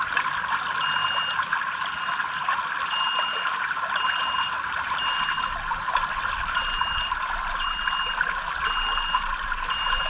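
Shallow stream running over stones, with a backpack electrofisher's high warning beep repeating about once a second, each beep about half a second long, the signal that the unit is powered and putting current into the water. The sound cuts off just before the end.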